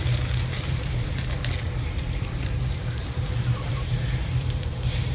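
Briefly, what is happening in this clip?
Pork patties sizzling in a wire grill basket over charcoal, with scattered pops and crackles from fat dripping on the coals. A steady low rumble runs underneath.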